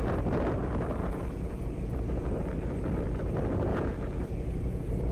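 Marine diesel engine running steadily at low revs, a deep even hum, with wind buffeting the microphone.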